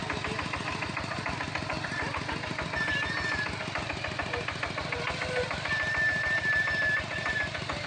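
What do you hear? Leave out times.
Kubota single-cylinder diesel engine of a two-wheel walking tractor running steadily as it pulls a disc plough, with a fast, even knocking beat.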